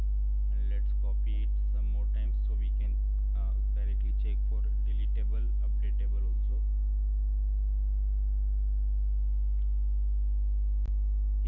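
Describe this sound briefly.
Steady electrical mains hum with a stack of overtones.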